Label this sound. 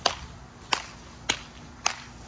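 footsteps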